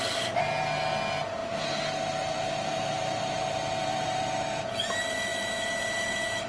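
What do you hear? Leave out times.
TEAC P55 heat-transfer disc printer running through a print cycle.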